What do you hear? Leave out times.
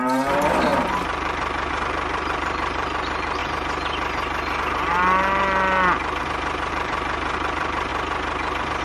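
Cattle mooing several times, long calls that rise and fall, over a steady motor drone.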